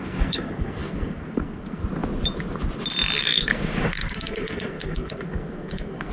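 Fishing reel drag ratcheting as a big hooked fish pulls line off against it: a short continuous buzz about two and a half seconds in, then a quick run of about ten clicks and two more near the end.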